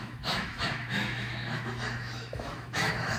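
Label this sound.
breathing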